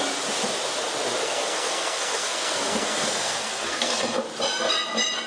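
Ball-mill slurry of ground ore and water gushing from the mill's two outlets into concrete tanks with a loud, steady rushing. About four seconds in, the flow eases and some ringing metallic tones come in over it.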